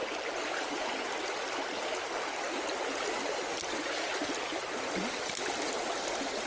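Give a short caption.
Shallow mountain stream running over rocks, a steady rushing of water. A handful of short, sharp clicks stand out from it now and then.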